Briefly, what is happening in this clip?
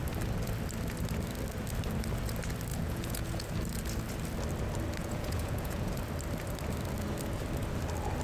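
Fire crackling, with sharp irregular pops and snaps over a low steady rush.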